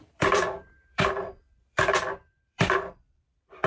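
Five sharp knocks on a tabletop, about one every 0.8 seconds, the last a little smaller: a hand striking the table in a stand test, to see whether a standing action figure stays up under the jolts.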